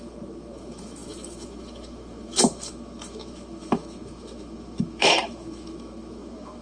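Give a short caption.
A few sharp clicks and knocks of a knife as butter is sliced and set on top of a cake in a metal baking pan.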